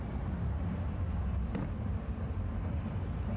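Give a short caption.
Aerial fireworks display: a continuous deep rumble of shell bursts.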